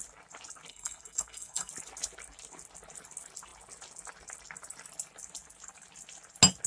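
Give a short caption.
Thin curry bubbling and crackling at a boil in a frying pan.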